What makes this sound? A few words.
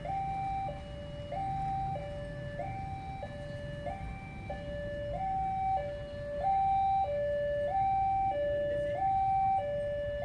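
level crossing alarm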